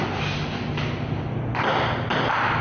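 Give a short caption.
Table tennis rallies: the ball clicking off paddles and the table in quick runs of strokes, with short pauses between points, over a steady low hum.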